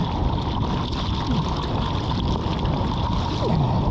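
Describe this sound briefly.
Sea water sloshing and rushing around a surfboard-mounted action camera in the surf.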